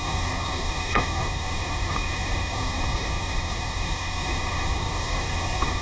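Light taps of a tennis ball on racket strings: a sharp tap about a second in, a couple of faint ones, and a tap just before the end as the ball is flicked off the strings, over a steady hiss.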